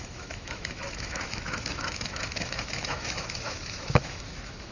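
Footsteps crunching on gravel with scattered light ticks, and one sharp thump about four seconds in.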